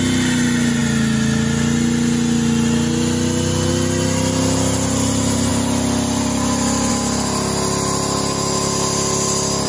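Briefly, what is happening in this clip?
Ford AU Falcon XR8's V8 engine held at high revs in a burnout, the rear tyres spinning on concrete.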